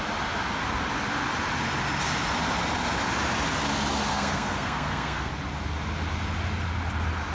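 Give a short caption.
New Flyer XN40 natural-gas transit bus pulling away and accelerating.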